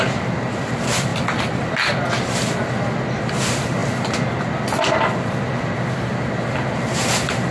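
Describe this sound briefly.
Butcher's knife knocking against bone and the cutting counter while boning out a backbone with ribs: a few separate sharp knocks, spread out, over a steady low hum.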